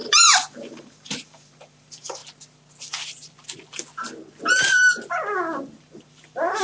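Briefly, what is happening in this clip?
Entlebucher puppies play-fighting, giving short yelps, squeals and small growls.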